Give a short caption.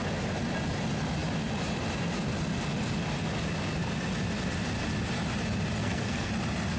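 Freight cars of a CSX mixed manifest train rolling past: a steady rumble of steel wheels on the rails, with light clicking as the wheels pass over the rail joints.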